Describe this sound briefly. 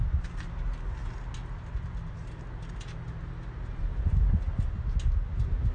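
Harley-Davidson Tri Glide trike's V-twin engine idling with a steady low hum.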